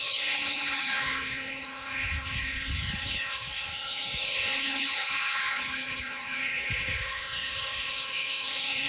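Control-line model airplane's small engine buzzing at a steady high pitch as the plane circles. It swells louder three times, about every four and a half seconds, as the plane passes closest on each lap.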